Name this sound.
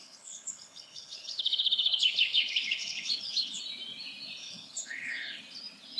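songbird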